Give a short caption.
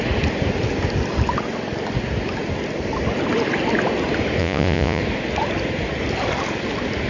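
Shallow sea water lapping and sloshing around a wader's legs, with wind rumbling on the microphone. There are a few brief louder moments.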